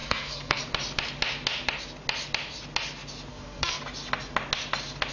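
Chalk writing on a blackboard: a quick run of short scratching strokes broken by sharp taps as the chalk strikes the board.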